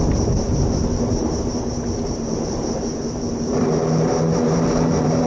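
Steady high-pitched insect buzzing from the mangroves. About three and a half seconds in, a low, even mechanical hum of several tones starts abruptly underneath it.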